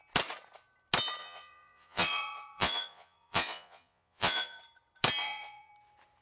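Walther PPQ M2 9mm pistol firing seven shots at a steady pace, a little under one a second, each followed by the ringing clang of a struck steel plate target.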